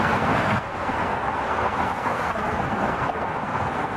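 Steady rushing outdoor noise of wind on the microphone mixed with passing road traffic, dropping a little in level just under a second in.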